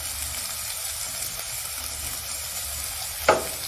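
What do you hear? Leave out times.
Chopped onion, green chillies, carrot and beans sizzling in hot oil in a non-stick kadai, stirred with a spatula that scrapes and taps against the pan now and then.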